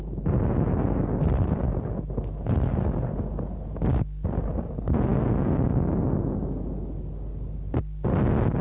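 A series of sudden deep booms, about half a dozen, each dying away over a second or so, with a steady low electrical hum underneath.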